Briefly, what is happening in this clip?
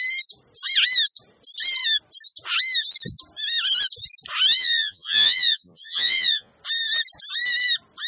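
Sogok ontong sunbird lure call: fast, busy, high-pitched chirping and twittering in rapid clusters, broken by short pauses. It is a 'ribut' (noisy) call recording played to draw the birds in for trapping.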